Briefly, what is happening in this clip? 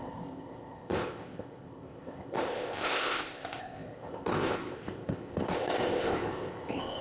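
Fireworks going off in quick succession.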